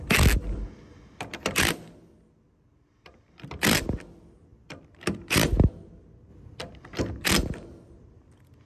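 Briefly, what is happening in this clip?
Cordless impact wrench with a 22 mm socket running in about six short bursts, tightening the nut on a new tie rod end stud, with small metal clinks of tool handling between the bursts.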